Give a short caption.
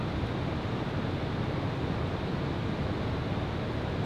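A steady rushing noise, even in level throughout.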